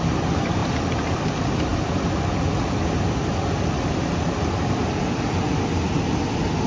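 Steady, even rush of water pouring through a dam's outflow.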